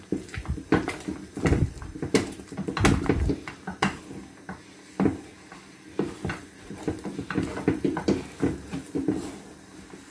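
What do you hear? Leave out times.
A spoon stirring and pressing thick banku dough (gari-based) against the sides of an aluminium saucepan, making a run of irregular knocks and thuds against the pot.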